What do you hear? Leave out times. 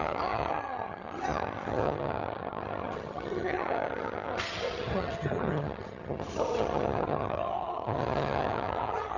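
Scattered shouts and chatter from a small crowd of spectators, broken by several sharp smacks of wrestlers' bodies hitting the ring mat.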